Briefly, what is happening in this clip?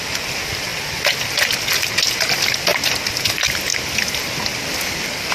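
Bare hand patting and smoothing wet mud around the rim of a buried clay jar, packing the seal.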